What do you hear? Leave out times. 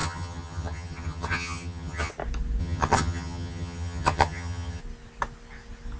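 Computer mouse clicks and keyboard keystrokes, scattered and irregular, as text is selected, copied and pasted, over a faint steady electrical hum.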